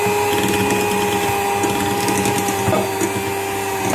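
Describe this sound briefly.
Electric hand mixer starting up, its motor whine rising quickly to a steady pitch as the beaters whip powdered sugar into butter in a glass bowl.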